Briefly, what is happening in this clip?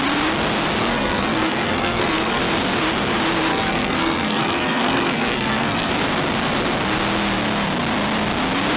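Dirt-track modified race car's V8 engine at racing speed, heard loud from on board the car.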